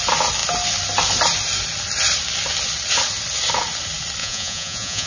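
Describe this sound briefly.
Wooden spatula stirring and scraping a chopped green herb paste in a pot, with steady sizzling.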